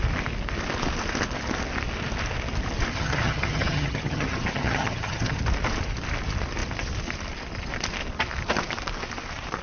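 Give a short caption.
Mountain bike descending a rocky dirt trail at speed: continuous crunch and rattle of tyres over loose stones and gravel, with frequent sharp knocks and clatter as the bike hits rocks.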